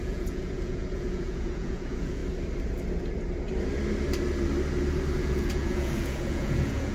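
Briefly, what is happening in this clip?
Mercedes-Benz Sprinter 519 CDI's V6 diesel engine idling steadily, heard from inside the cab.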